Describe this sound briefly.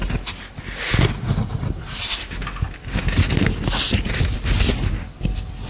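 Hard plastic miniature parts handled and pressed together by fingers close to the microphone.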